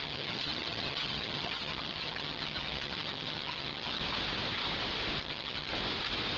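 Steady rushing of the Shiraito Falls water, with scattered short clicks over it.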